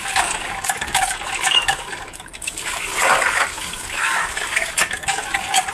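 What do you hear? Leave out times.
Water buffalo being milked by hand: streams of milk squirting into a steel pail in a quick run of spurts, with a few short pauses.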